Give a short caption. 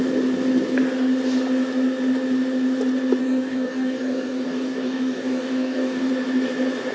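Safari game-drive vehicle's engine running with a steady hum.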